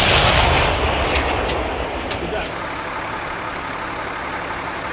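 The echo of an M777 155 mm howitzer shot rolling away and fading over about two and a half seconds, followed by a steady, quieter background hiss.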